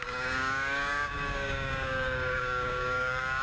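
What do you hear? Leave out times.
Mercedes Formula One car's engine heard from the cockpit, driven gently on an installation lap: the revs climb and drop again and again through gear changes and corners.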